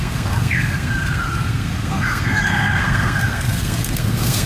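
Two faint animal calls over a low rumble: a short call gliding down in pitch about half a second in, then a longer call held at one pitch around the middle.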